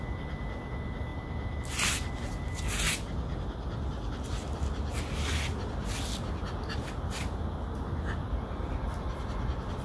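A grooming brush pulled through a Shetland sheepdog's thick coat in short brushing strokes, about nine of them at irregular intervals, over a steady low background rumble.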